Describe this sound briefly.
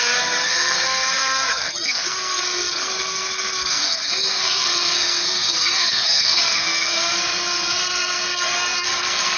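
Huina 580 RC excavator's motors whining in short runs as the boom and arm are worked, each run starting and stopping with pitch that steps up and down as the functions change.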